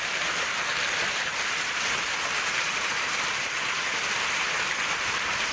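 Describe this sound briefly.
Hailstorm: hailstones and rain pelting down hard, a dense, even, steady patter with no letup.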